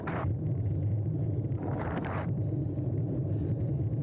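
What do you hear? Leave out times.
Steady low wind rumble over the microphone of a camera mounted on a road bicycle riding at speed.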